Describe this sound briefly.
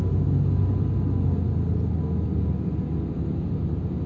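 Cabin of a LiAZ 529265-03 city bus under way: a steady low engine and road rumble.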